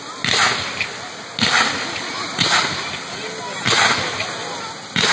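Fireworks going off: five sharp bangs roughly a second apart, each fading off in a noisy tail.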